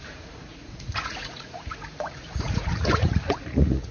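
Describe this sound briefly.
Clarias catfish thrashing and splashing in the shallow water of a cement tank.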